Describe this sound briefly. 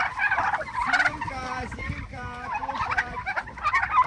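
A crowd of hungry farm animals let out for feeding, calling loudly and without pause in a dense, overlapping chorus of squeals and chatter.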